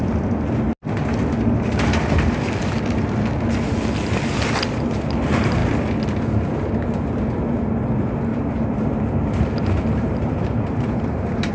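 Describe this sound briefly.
Cabin noise of a bus at speed on an expressway: a steady low engine hum and road noise, with occasional light rattles.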